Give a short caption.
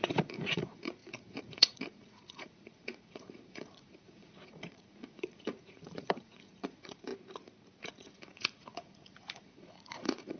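Close-up biting and chewing of hard, dry chalky lumps: sharp crunches as pieces snap off, with grinding chewing between them.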